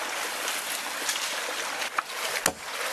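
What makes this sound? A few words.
wood chopping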